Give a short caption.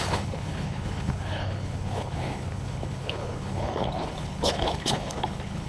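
Footsteps and rustling through wet leaf litter and undergrowth.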